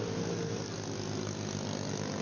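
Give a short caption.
Small racing longtail (ketinting) boat engines running hard at high revs: a steady, buzzing engine drone with a hiss over it.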